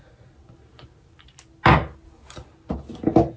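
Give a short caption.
A soft breath.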